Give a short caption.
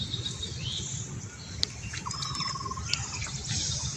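Several birds calling and singing, with high chirps and short buzzy trills.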